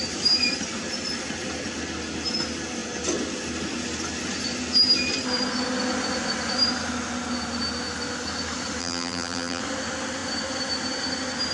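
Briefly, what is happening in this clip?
Hydraulic excavator's diesel engine running steadily under digging load, with a low hum and whine throughout.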